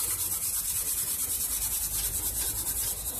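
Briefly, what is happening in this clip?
Pencil shading on paper.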